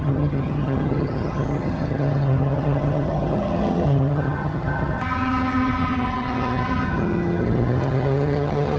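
Lorry diesel engines running as a queue of trucks pulls away slowly, the engine note rising and falling. A truck air horn blows a chord for about two seconds a little past halfway, and an engine revs up steadily near the end.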